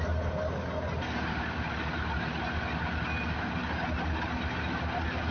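Tractor's diesel engine driving a wheat thresher, running steadily under load with a constant low throb and the rushing of the threshing machinery.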